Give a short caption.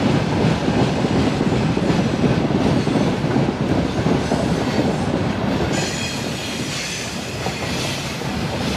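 A train hauled by the 2M62M diesel locomotive running on the track.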